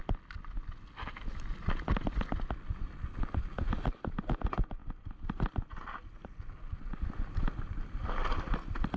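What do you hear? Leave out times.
Enduro mountain bike descending a rough dirt and rock trail, heard from a camera mounted on the rider: a steady low rumble with frequent sharp knocks and rattles as the bike runs over bumps and rocks.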